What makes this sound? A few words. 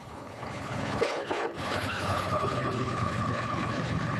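freight train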